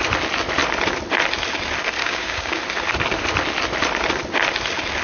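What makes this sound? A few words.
footsteps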